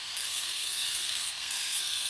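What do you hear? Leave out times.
Handheld angle grinder grinding the edges of forged steel knife blades: a steady high motor whine whose pitch wavers as the disc bites into the steel.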